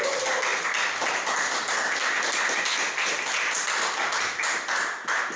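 Audience clapping: a dense run of many hand claps that slowly dies down toward the end.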